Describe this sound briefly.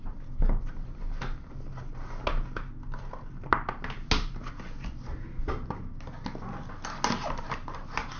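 Hands opening a trading card box and handling its packaging: scattered taps and knocks of cardboard.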